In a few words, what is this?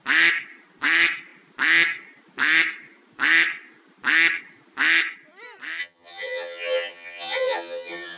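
duck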